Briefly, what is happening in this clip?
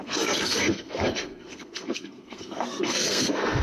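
Close-up eating sounds of a man chewing boiled mutton: wet chewing, lip-smacking and sucking in irregular bursts with short pauses between.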